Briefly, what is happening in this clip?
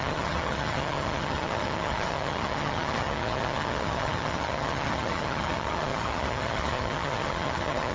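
Kato mobile crane's engine running loud and steady under load as it hoists a railcar.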